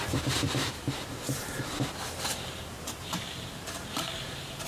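Handling noise from an electric cooling-fan assembly being worked by hand while its motor is oiled: a quick run of soft knocks near the start, then scattered small clicks and light rubbing.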